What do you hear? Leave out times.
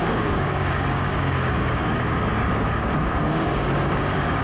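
Dirt modified race car's V8 engine running at racing speed.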